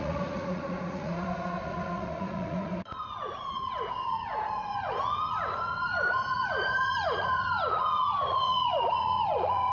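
Emergency vehicle sirens. A slowly gliding siren wail over an engine hum gives way suddenly, about two and a half seconds in, to two sirens at once: one wailing up and down slowly, and another sweeping sharply downward about twice a second.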